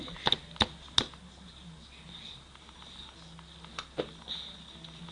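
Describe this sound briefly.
A few sharp hand slaps and taps on a plastic high-chair tray.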